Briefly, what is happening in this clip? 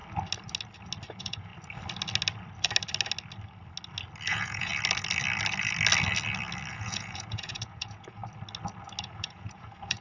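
Fat bike rolling along a snowy trail, heard from a camera mounted on the bike.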